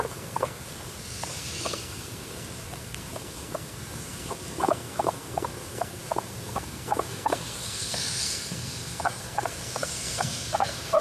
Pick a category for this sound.
Sound effects > Animals